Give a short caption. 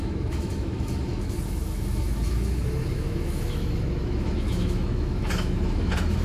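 Scania N230UD double-decker bus heard from inside the passenger saloon, its engine and road rumble running steadily as it drives.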